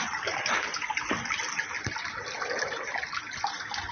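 Steady splash of running water, with scattered faint clicks and knocks.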